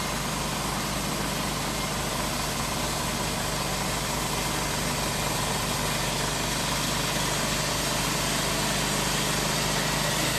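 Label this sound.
sawmill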